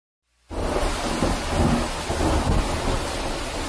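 Rain with low rumbling thunder, cutting in abruptly out of silence just under a second in.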